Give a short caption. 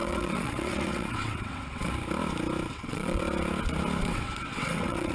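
Dirt bike engine running under constant throttle changes, rising and falling as it is ridden hard along a rough trail, with clatter and scraping from the bike and brush.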